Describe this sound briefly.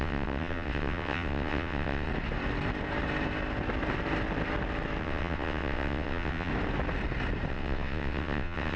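Arctic Cat Wildcat side-by-side's engine running under way, with tyre and chassis noise from the gravel trail underneath.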